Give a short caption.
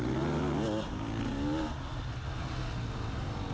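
Dirt bike engine under load on a rough trail, revving up and dropping back again and again as the rider works the throttle and shifts, with wind rumble on the microphone underneath.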